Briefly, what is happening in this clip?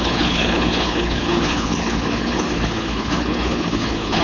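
Farm tractor's diesel engine running as it tows a soil trailer.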